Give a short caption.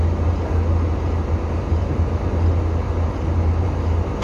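Vehicle engine idling steadily, a continuous low hum, with a few sharp clicks.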